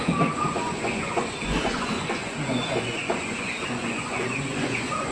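Flock of broiler chickens calling: a faint, steady chorus of many short calls.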